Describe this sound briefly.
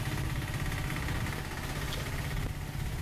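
An engine running steadily with a low pulsing rumble.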